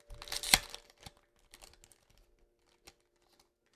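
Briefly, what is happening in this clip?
Plastic wrapper of a Donruss Optic retail card pack crinkling and tearing as it is opened.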